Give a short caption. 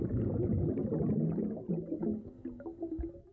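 A snorkeller breathing through a snorkel, heard muffled underwater.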